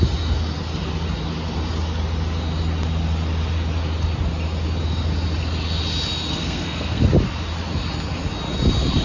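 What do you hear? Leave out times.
Distant twin-turbofan jet airliner, an Embraer 175 with GE CF34-8E engines, on approach: a steady low drone with a faint high whine.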